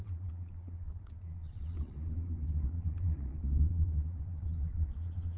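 Outdoor field ambience under a gathering thunderstorm: a low, uneven rumble that swells a little under four seconds in, with faint bird chirps and a steady high insect tone above it.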